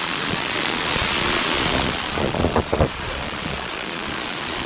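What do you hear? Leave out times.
Small lake waves breaking and washing up onto a sandy beach, with wind buffeting the microphone.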